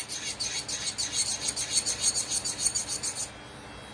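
Electric nail drill bit grinding an acrylic nail: a fast, scratchy rasp in rapid pulses as the bit works across the nail, cutting off suddenly near the end when the bit is lifted away.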